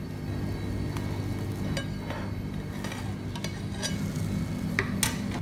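Metal cake base scraping and clicking lightly against a ceramic plate as it is slid out and lifted away, with two sharper clinks near the end, over a steady low hum.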